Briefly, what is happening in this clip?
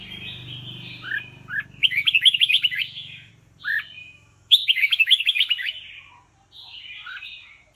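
Red-whiskered bulbul singing.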